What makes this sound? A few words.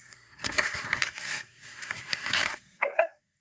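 paper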